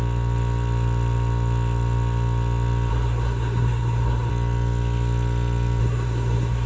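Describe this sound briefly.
Small mains-powered airbrush air compressor running steadily: an even, constant hum with a low drone, about 60 decibels on a phone sound meter.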